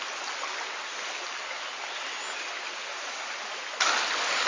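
Shallow stream running over stones, a steady water hiss that grows louder about three and a half seconds in, with a couple of sharp clicks near the end.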